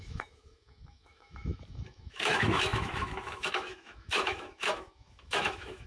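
Honda GX340 single-cylinder engine being pull-started: after about two and a half seconds of quiet, the recoil starter is yanked and the engine cranks in a series of short bursts without settling into a steady run.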